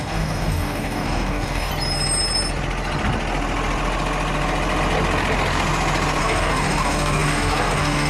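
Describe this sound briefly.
Iveco side-loader garbage truck running, its automated hydraulic arm working to grab and lift a wheelie bin.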